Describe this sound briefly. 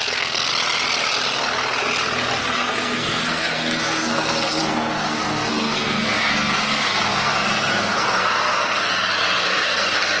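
Twin Pratt & Whitney R-1830 radial piston engines of a PBY Catalina flying boat running at take-off power as it lifts off. The propeller drone is loud and steady, and its pitch slowly shifts as the aircraft passes.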